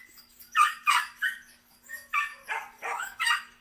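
A dog barking in two quick runs of three or four barks each.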